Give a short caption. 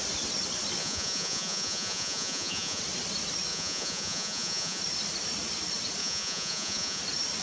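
Rainforest ambience.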